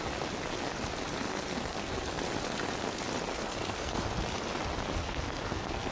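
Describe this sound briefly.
Rain falling steadily in a dense, even hiss on the ground and surfaces.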